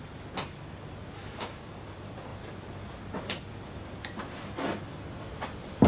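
Scattered light knocks and clicks, about half a dozen at uneven intervals, the loudest a dull thump about six seconds in.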